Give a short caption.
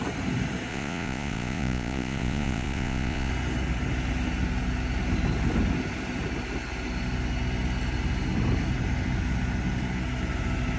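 A Peterbilt 357 truck's diesel engine idles steadily.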